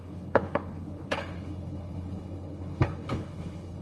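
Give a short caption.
Handling noise from cables and a plug being worked at a desk-mounted power strip: about six sharp knocks and clicks, irregularly spaced, over a steady low hum.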